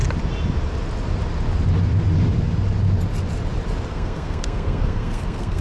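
Steady low rumbling noise, with a few faint clicks as a large knife cuts through a scaled fish onto a wooden chopping board.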